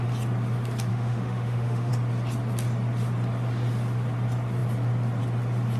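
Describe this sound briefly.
Pokémon trading cards being flipped through one at a time by hand: light, scattered clicks and slides of card against card. Under them a steady low hum, the loudest sound throughout.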